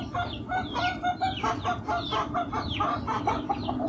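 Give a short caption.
Chickens clucking and small birds chirping.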